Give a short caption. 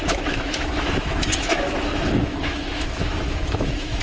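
Wind buffeting an action camera's microphone on a mountain bike in motion, over tyre noise and frequent rattles and clicks from the bike on rough ground.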